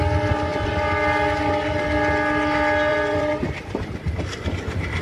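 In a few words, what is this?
train horn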